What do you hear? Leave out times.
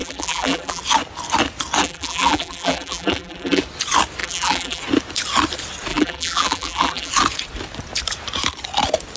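A person biting and chewing a long icicle.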